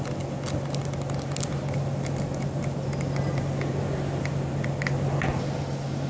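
Pages of a paperback book being riffled with the thumb: a scatter of soft page flicks and clicks over a steady low hum, with one sharper click near the end.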